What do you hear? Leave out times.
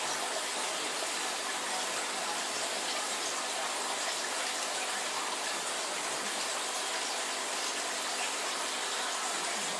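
Steady rush of moving water from an aquarium's filter and aeration.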